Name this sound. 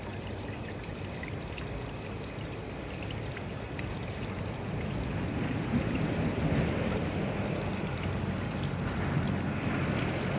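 flowing water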